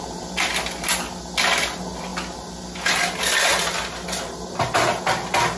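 Ice cubes dropped into a cup, a series of about nine sharp clinks at uneven intervals, the loudest few near the end.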